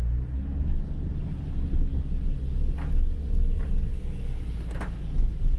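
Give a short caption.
Car interior in heavy rain: rain on the car with a low engine and road rumble and a few scattered knocks while the car waits at a light.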